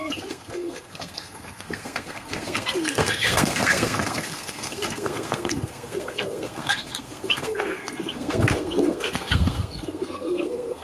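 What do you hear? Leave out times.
Fancy pigeons cooing over and over, low warbling calls overlapping each other.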